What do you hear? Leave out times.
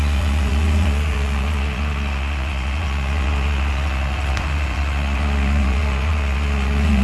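CAT M318C wheeled excavator's diesel engine running steadily.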